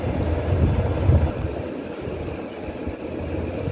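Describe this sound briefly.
Graphite pencil scratching over paper while shading, over a steady low rumble.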